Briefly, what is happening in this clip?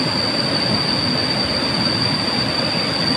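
A steady, high-pitched insect drone over a constant rush of river water.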